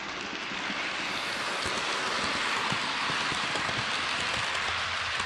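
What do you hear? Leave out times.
OO gauge model train running on the layout's track.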